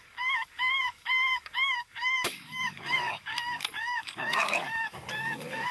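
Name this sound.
predator call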